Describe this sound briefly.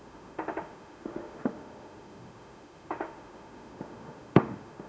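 Gunfire: scattered single shots and rapid bursts of automatic fire.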